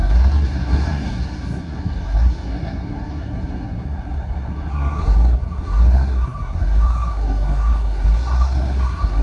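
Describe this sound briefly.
Cummins ISC 8.3-litre inline-six diesel of a 1998 Ford LT8501 dump truck running with a steady low rumble.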